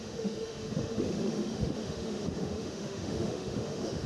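Passenger train running along the track, heard from inside the coach: a steady rumble of wheels on rails with a faint steady hum.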